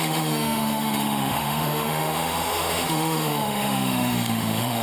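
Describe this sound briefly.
Small single-cylinder four-stroke pitbike engine at racing revs, heard from on the bike: its pitch climbs in steps through the gears and drops sharply off the throttle for each corner, several times over.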